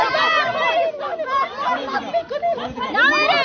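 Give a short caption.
Several people talking over one another.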